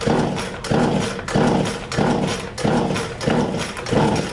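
Poulan Pro two-stroke chainsaw being pull-started, with about seven quick yanks of the recoil starter cord in a steady rhythm. Each yank gives a short rattly whirr as the engine turns over, and the engine does not catch.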